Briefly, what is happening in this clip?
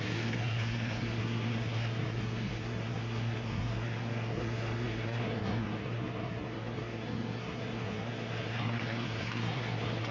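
A boat's motor running steadily as the boat moves across open water: a low, even drone with a hiss of water and wind over it.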